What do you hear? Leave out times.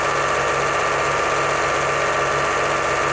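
8mm cine projector running: a steady mechanical whirr with a fast, even chatter from the film transport.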